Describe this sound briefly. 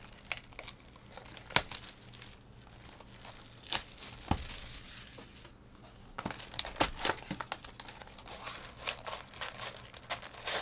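Trading card pack wrappers being torn open and crinkled by hand, in uneven bursts.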